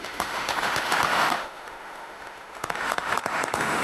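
Audience applauding: dense clapping that fades about halfway through, then a few scattered claps near the end.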